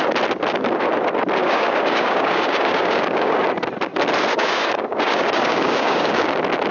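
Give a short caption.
Wind buffeting the microphone: a loud, gusting noise that rises and falls, with a few brief lulls.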